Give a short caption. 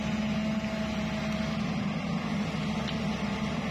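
Engine of a tracked hydraulic excavator running steadily under load while its bucket digs and lifts soil.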